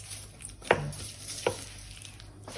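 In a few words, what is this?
spoon stirring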